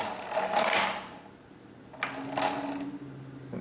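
Brass gearing of a 19th-century Thomas de Colmar arithmometer clicking and rattling as its crank is turned, in two spells: one in the first second and another from about two seconds in. The second spell is the carry mechanism carrying over across the result register.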